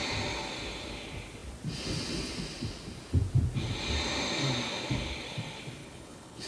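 Slow, audible breathing through the nose, about four long breaths in and out, each a couple of seconds long. A few soft low thumps come about three and a half to five and a half seconds in.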